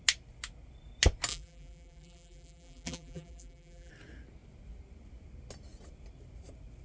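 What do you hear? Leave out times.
Scattered sharp clicks and light metal clinks from handling a metal cup and a Sterno Inferno stove's burner housing as the cup is set in place.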